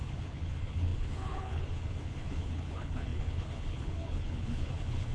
Soundscapes > Other
Train Ride, Bangkok, Thailand (Feb 24, 2019)
Sounds recorded on a train in Bangkok. Features rhythmic train movement, background conversations, and ambient city sounds.